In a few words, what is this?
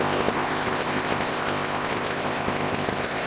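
rain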